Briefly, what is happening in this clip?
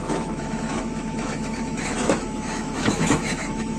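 JCB 3CX backhoe's diesel engine running steadily while its steel bucket digs stony soil, with frequent scrapes and knocks of rocks against the bucket.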